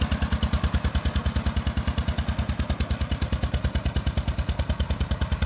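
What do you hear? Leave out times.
Single-cylinder diesel engine of a công nông three-wheeled farm truck running with a steady fast chug.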